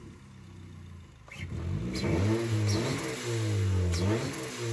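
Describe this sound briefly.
Turbocharged Honda Civic R18 four-cylinder engine revved repeatedly, its pitch climbing and falling back several times, with a few short sharp bursts between revs.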